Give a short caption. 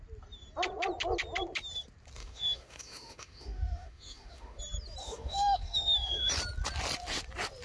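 Dogs barking and whining.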